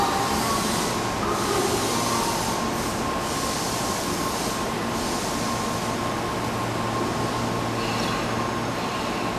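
Tobu 30000 series electric train standing at the platform, its onboard equipment giving off a steady hum and whir.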